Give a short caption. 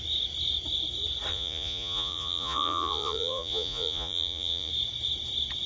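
Crickets chirping in a steady, even pulse.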